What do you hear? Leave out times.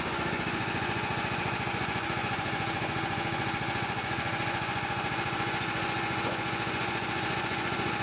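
Woodland Mills HM130 Max portable bandsaw mill running, its gas engine driving the band blade through an oak log as the saw head is pushed along the track.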